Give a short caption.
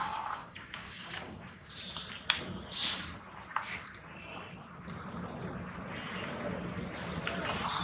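Steady, high-pitched chorus of insects, with scattered light clicks and rustles.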